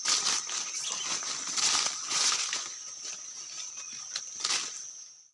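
Footsteps crunching through dry fallen leaves and brushing past dry undergrowth, irregular steps about one or two a second. The sound drops out briefly just before the end.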